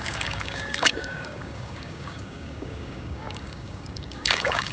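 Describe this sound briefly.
Hands working in shallow lake water, making small trickling and dripping sounds as snails are picked off a submerged log. A few sharper splashes come through.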